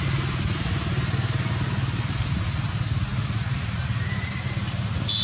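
Steady low rumble of a running engine, with a fine rapid pulsing. A short high tone sounds briefly near the end.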